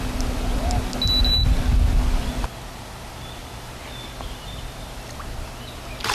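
A boat motor humming steadily under low wind rumble, which stops abruptly about two and a half seconds in. Near the end, a hooked peacock bass splashes at the surface beside the boat for about a second.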